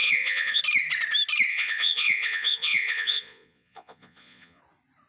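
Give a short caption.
Grey francolin (teetar) calling.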